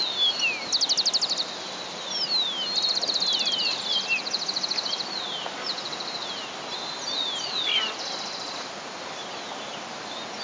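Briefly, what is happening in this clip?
Several small birds calling at once.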